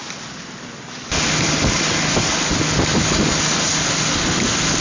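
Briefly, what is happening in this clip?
Wind buffeting the microphone and water rushing past a moving boat, over the steady low hum of a boat's motor.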